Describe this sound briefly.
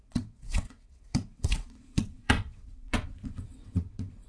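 Tarot cards being dealt one by one onto a wooden table.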